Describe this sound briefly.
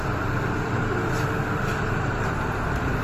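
MTR M-train electric multiple unit pulling out of an underground station, heard inside the cabin: a steady low rumble and hum from the running train.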